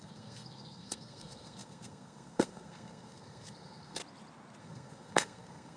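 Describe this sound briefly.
Shovel blade chopping into soil and turf.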